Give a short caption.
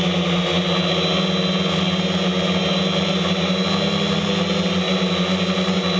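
Storm Drone 4 quadcopter's electric motors and propellers whirring steadily, heard close up from the camera mounted on the drone, with a strong low hum.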